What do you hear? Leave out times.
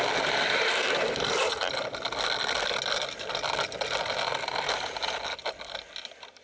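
Vehicle running down a steep road, heard from inside the cabin: steady engine and road noise with some rattling.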